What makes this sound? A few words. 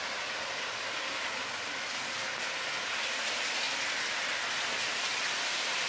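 noise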